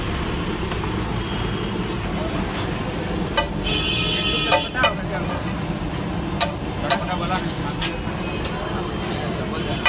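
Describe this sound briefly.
Busy street noise.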